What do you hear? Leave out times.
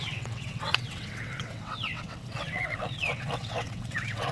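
Muscovy ducks feeding at troughs of wet rice-bran mash: bills dabbling and clicking in the feed.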